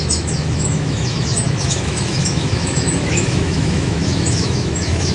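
Many small caged songbirds chirping, a dense run of rapid high chirps that slide downward in pitch, over a steady low background rumble.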